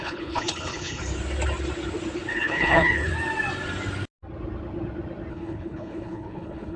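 A rooster crowing over low thumps of footsteps. After a sudden cut about four seconds in, a car engine hums steadily.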